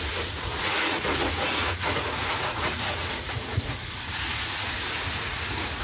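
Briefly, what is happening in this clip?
Soapy sponges squeezed and kneaded by rubber-gloved hands in a basin of thick suds: wet squishing and the fizzing crackle of foam, coming in several louder swells with small wet clicks between.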